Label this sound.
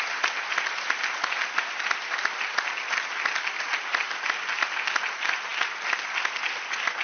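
audience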